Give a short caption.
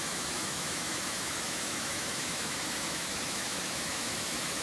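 Steady roar of a jet of water gushing from a concrete tunnel outlet into a channel.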